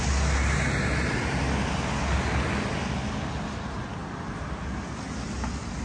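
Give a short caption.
Road traffic: a vehicle passes close by.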